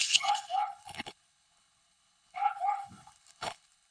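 A small dog barking: two quick short barks at the start and two more about two and a half seconds later, heard through a video-call microphone.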